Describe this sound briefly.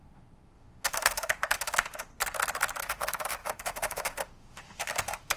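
Typing on a vintage beige full-size mechanical keyboard with clicky switches: fast runs of sharp key clicks broken by short pauses.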